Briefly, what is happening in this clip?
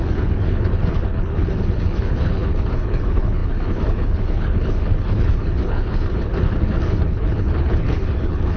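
Tatra T4YU tram running along the track, heard from inside the car: a steady, loud rumble with no breaks.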